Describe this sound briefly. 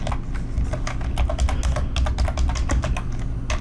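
Typing on a computer keyboard.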